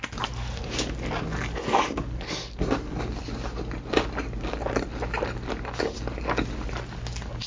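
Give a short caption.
Close-miked eating of fast food: steady chewing with crunchy bites and a dense stream of small mouth clicks and crackles.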